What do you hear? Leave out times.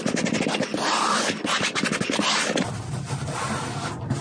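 Hands rubbing and smoothing fibreglass cloth down onto a surfboard blank.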